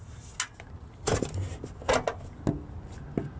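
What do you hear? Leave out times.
Hand tools and metal car parts clicking and knocking as they are handled.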